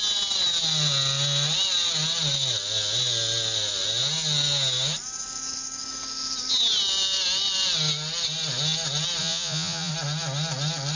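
Small handheld rotary tool (mini drill) spinning a brass wire wheel against a circuit board, scrubbing off burnt carbon residue. The motor's whine wavers up and down in pitch as the wheel is pressed on and eased off, and there is a hiss of abrasion.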